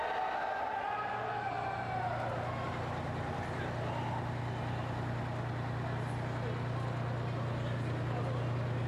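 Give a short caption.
A parked fire engine's engine running steadily.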